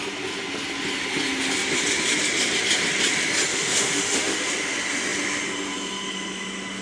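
Adelaide Metro 3000-class diesel railcars passing close by: engine drone and wheel noise build to a peak in the middle, then ease. Near the end a steady engine hum is left.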